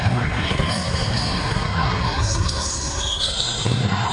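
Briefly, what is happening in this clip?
A basketball being dribbled, with players' footsteps on the hardwood floor of a large, echoing gym during live play.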